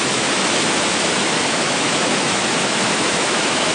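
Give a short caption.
Steady wind ambience: an even rushing hiss that holds at one level, with no gusts or bird calls.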